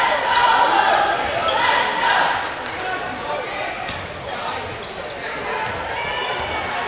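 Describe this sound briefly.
A basketball being dribbled on a hardwood gym floor under a steady murmur of crowd and players' voices, all echoing in the gym.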